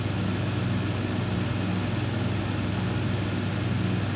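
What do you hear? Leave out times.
Steton S 530 R thicknesser running: a steady, even low machine hum that does not change in level or pitch.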